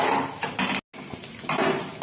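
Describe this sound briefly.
A steel spoon and a wooden spatula scraping and tapping irregularly against a nonstick frying pan as an egg-coated paratha is pushed around, spun and turned, over a light sizzle of oil.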